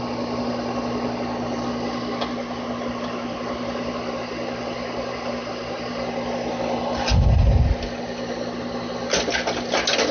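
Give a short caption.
Kodak Carousel 4200 slide projector's cooling fan running with a steady hum.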